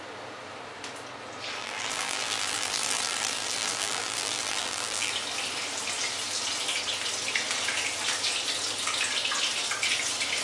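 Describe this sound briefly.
Hot oil in a frying pan sizzling and crackling as spoonfuls of batter are dropped in to fry.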